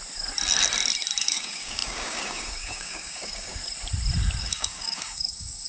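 Insects chirping in a steady, evenly pulsing high trill, with a low bump about four seconds in.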